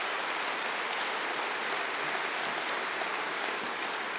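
Large concert-hall audience applauding steadily: a dense wash of many hands clapping together.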